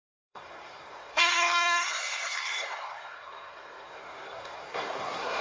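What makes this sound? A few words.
train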